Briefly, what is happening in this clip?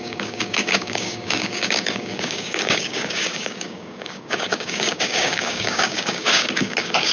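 Packing tape on a cardboard box being slit with a small kitchen knife and torn off, with scattered scratching and crinkling as the cardboard flaps are pulled open.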